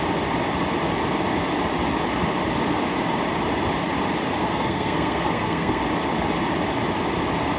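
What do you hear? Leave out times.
Steady, even rushing noise inside a car's cabin while the car sits stopped in traffic.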